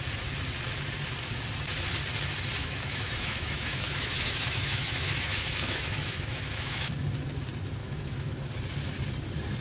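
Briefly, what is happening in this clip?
Corn, sausage and vegetables sizzling in a wok as they are stir-fried, over a steady low hum.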